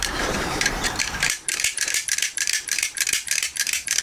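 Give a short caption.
A lock pick worked fast against the pins of a euro-profile pin-tumbler cylinder held under a tension wrench.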